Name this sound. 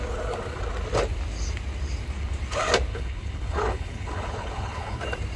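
RC car motor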